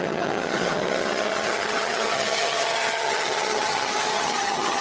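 Dirt-track Super Street stock cars racing together at speed, their engines running hard in a dense, steady noise. The engine note climbs gradually as they come off the turn.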